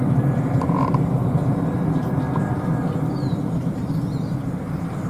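Twin-engine business jet climbing away after takeoff: a low jet rumble that slowly fades as the aircraft recedes.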